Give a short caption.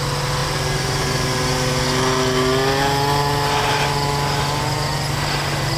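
Electric motor and propeller of an RC model Cessna 350 Corvalis whining faintly in flight.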